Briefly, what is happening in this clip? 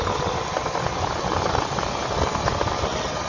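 Razor E90 electric scooter's modified DC motor whining as the scooter accelerates.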